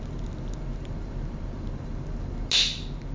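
Spyderco Dragonfly blade on a custom Victorinox Swiss Army multitool snapping shut under its backspring about two and a half seconds in: one sharp metallic click with a short ring. It is the crisp snap of a well-fitted slip joint, which the owner says snaps in fantastically.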